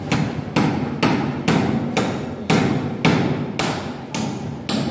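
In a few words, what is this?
hammer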